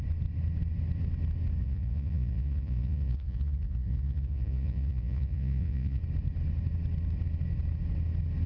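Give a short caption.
Engine and propeller of a Kiebitz light biplane droning steadily in cruising flight, heard from on board with wind rushing over the microphone.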